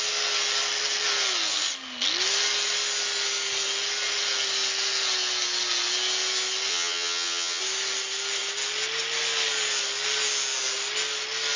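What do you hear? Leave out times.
Electric angle grinder with a flap disc grinding down weld seams on a steel truck tailgate.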